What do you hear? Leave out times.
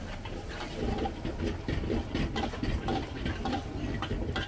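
Metal spatulas scraping and clanking against steel woks as fried rice and noodles are stirred over gas burners, in quick clusters of strokes. Beneath them is a steady low rumble from the burners.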